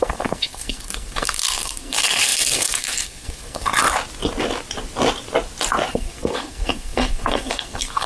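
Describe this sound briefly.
Close-miked eating of a flaky, cream-topped Danish pastry: crunchy bites into the layered crust and chewing with many small mouth clicks.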